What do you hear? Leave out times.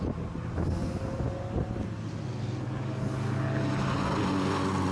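Peugeot 106 XSi four-cylinder petrol engine revved hard as the car is driven through a cone course. The engine note climbs and drops repeatedly as the driver accelerates, shifts and lifts.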